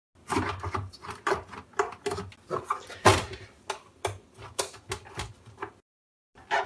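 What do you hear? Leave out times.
Handling noise from a Roland TR-808 drum machine being worked apart on a bench: a string of sharp clicks and knocks from its casing and panels.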